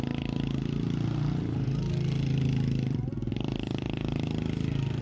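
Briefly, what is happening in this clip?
Small quad ATV's engine running under throttle while the ATV drifts in circles on loose dirt, with a hiss of tyres sliding and spraying dirt.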